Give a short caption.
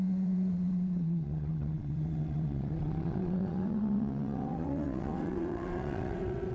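Onboard sound of a minitwin race motorcycle's twin-cylinder engine at race pace, its note rising and falling with the revs.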